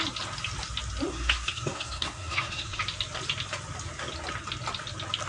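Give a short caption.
Peyek (rice-flour crackers) deep-frying in hot oil in a wok: a steady sizzle dense with small crackles and pops.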